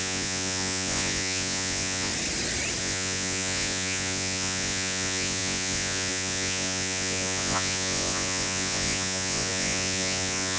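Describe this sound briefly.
Cicadas buzzing in a steady, dense high-pitched hiss.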